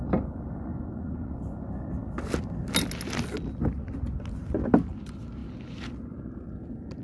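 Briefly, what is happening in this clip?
Handling noise from a phone.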